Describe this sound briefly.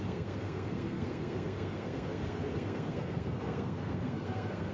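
Steady running rumble of a moving passenger train, heard from inside a carriage: wheels on the rails and the hum of the train.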